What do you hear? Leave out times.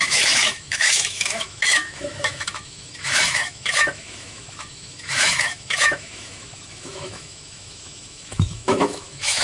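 Steel bricklaying trowel scraping and clinking on bricks and wet mortar in short irregular strokes as bricks are laid.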